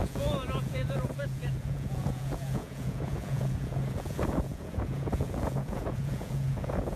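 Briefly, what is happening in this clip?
Motor boat under way at speed, its engine a steady low drone, with wind buffeting the microphone and water rushing against the hull.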